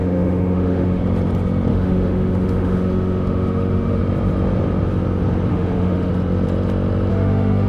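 Yamaha Mio Sporty scooter's single-cylinder four-stroke engine running steadily at cruising speed, through an aftermarket chicken-pipe exhaust. The engine note shifts slightly and grows a little louder about seven seconds in.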